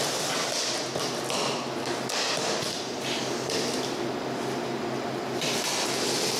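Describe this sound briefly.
Cardboard shipping box being opened by hand.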